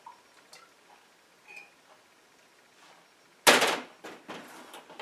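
Oil glugging in small pulses as it is poured from a bottle into a glass measuring cup, with faint ticks of glass. About three seconds in comes a sudden loud knock and clatter of glassware being handled, followed by quieter knocks.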